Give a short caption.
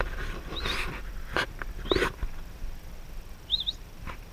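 A titi monkey giving short high squeaks, four in all, close to the microphone, mixed with sharp knocks and rustles of handling.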